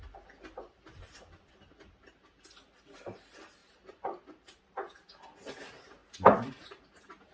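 Two people eating at a table: chewing and soft mouth noises, with small clicks of chopsticks and a spoon against bowls and the earthenware stew pot. A short, louder mouth sound comes about six seconds in.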